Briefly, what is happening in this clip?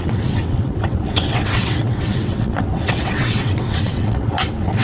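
Glossy pages of a photo book being turned one after another, with paper rustling and a few sharper flicks, over a steady low background hum.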